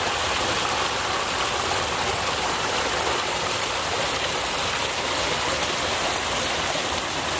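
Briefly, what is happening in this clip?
Mountain stream rushing and splashing over rocky cascades and small waterfalls.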